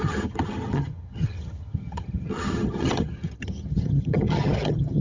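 Electrical wire being pulled through behind a car's plastic dashboard and pillar trim: uneven scraping and rustling of cable and plastic, with a few sharp clicks and knocks.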